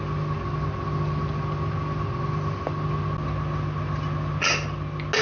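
A steady mechanical hum with a faint constant high whine, then two sharp metallic clanks near the end as the aluminium pressure cooker is handled on the gas stove.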